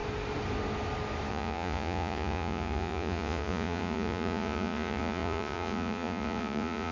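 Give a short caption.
Seibu 2000 series electric commuter train heard from inside the car, its traction motor and gear whine rising slowly in pitch and growing louder as the train gathers speed, over the rumble of the running gear.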